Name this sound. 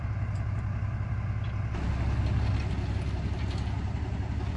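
diesel engine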